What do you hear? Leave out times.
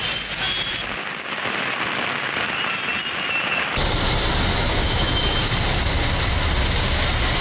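Heavy rain pouring down as a steady hiss of downpour.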